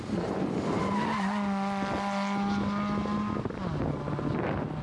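Hyundai rally car's engine at high revs through a tarmac hairpin, holding one steady note. Nearly four seconds in the note drops to a lower pitch as the car pulls away.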